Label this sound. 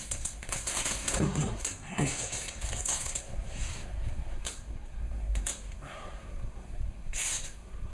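desk handling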